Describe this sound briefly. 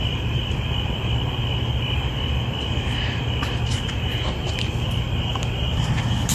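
Crickets chirping steadily in a continuous, finely pulsing trill, over a low rumble.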